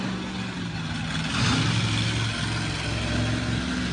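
Monster truck engine running loud, revving up about one and a half seconds in and holding the higher revs.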